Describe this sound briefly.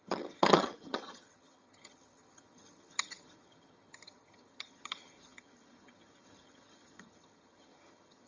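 Parts of an airsoft MP7 rail adapter being handled and fitted, with scattered clicks and knocks of hard parts.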